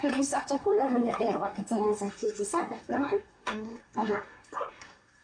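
Speech only: people talking back and forth, in short phrases that thin out toward the end.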